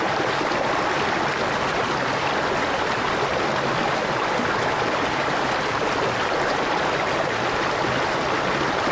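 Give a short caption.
Fast-flowing stream water rushing steadily through a small rocky pool, heard by a camera submerged on the gravel bed.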